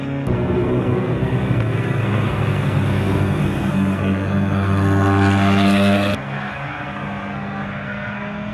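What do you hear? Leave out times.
BMW E30 325i race car's 2.5-litre straight-six engine running hard on a circuit, the pitch climbing as it accelerates. The sound changes abruptly several times where trackside shots are cut together.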